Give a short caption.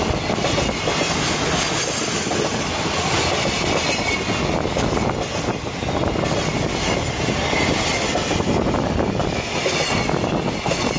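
EF65 electric locomotive and its container flat wagons rolling past at close range, the wheels clicking over the rail joints.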